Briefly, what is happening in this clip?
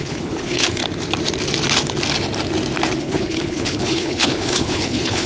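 Dry fallen leaves and dry grass crackling and rustling in irregular crunches as a Pomeranian puppy scrambles through them and paws at a hand.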